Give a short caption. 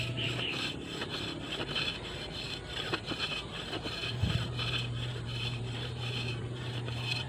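A knife shaving a thin bamboo kite spar in quick, repeated scraping strokes. The strip is being thinned and rounded so that it bends evenly.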